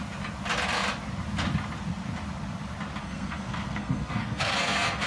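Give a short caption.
Freight train of covered hopper cars rolling past, a steady rumble of wheels on rail with scattered clusters of sharp clacks and knocks as the wheels pass over the track.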